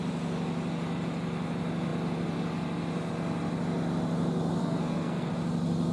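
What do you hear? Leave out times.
Steam hissing from a standing steam locomotive, swelling and easing off several times, over a steady low engine-like drone.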